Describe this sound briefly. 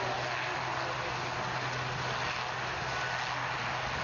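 Steady drone of an aircraft engine: a constant low hum under a wide, even noise that does not change.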